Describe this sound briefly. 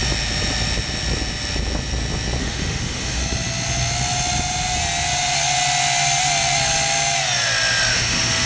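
Multirotor drone's electric motors and propellers whining steadily at close range, several held tones shifting in pitch a few times as the throttle changes, over a low rush of wind.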